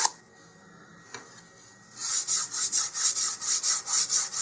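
Fine 150-grit sandpaper on a sanding block rubbing along the edge of a wooden model-rocket fin to round it over. One short stroke at the start, a pause, then from about two seconds in a steady run of quick back-and-forth strokes, about four a second.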